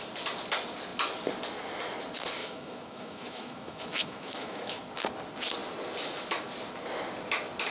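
Cats wrestling on a laminate floor: scattered light clicks and taps of claws and paws, with two sharper knocks, one near two and a half seconds in and one past halfway.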